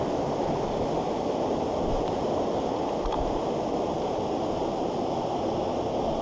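Fast mountain stream rushing over rocks, a steady wash of water, with two faint knocks about two and three seconds in.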